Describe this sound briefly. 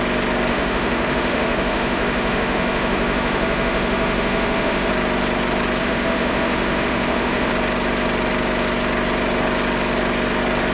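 A steady mechanical hum and whir with several fixed pitches, unchanging in level or pitch throughout, even across a cut in the picture.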